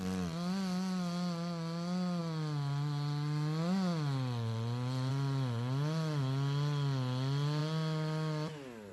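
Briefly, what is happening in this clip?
Husqvarna 254XP two-stroke chainsaw, rebuilt and muffler-modded, idling and blipped up to full revs and back a few times.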